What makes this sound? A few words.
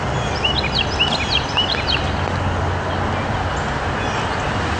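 bird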